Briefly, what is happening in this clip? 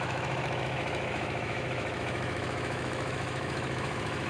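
Wooden river boat's engine running steadily under way, a loud, constant drone with a steady low hum.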